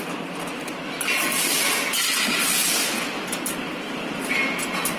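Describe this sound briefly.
Scattered metallic clinks and knocks from parts of a reaper's chain drive being fitted by hand, with sprockets, chain and fasteners handled and tightened, over steady workshop noise.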